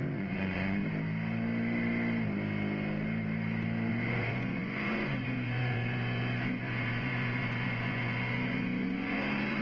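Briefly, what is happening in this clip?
Suzuki SV650S's 90-degree V-twin engine running hard on track, its pitch climbing as the bike accelerates and dropping back sharply as it shifts or slows for corners, several times over.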